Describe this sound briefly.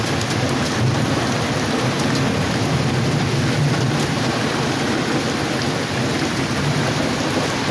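Heavy thunderstorm rain pouring steadily, with gusty wind through the trees.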